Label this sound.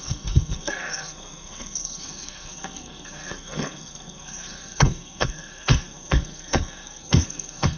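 hammer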